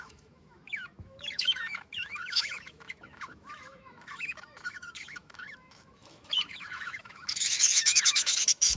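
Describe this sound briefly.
Two budgerigars chattering and warbling.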